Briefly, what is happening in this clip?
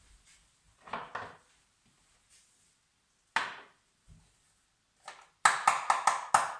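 Handling of a paper dosing cup and a pocket scale.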